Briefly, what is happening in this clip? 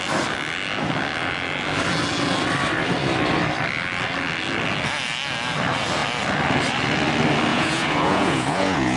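Motocross bike's single-cylinder four-stroke engine, a 2021 Honda CRF450R, being ridden hard with the throttle opening and closing so the pitch rises and falls repeatedly over a rush of noise.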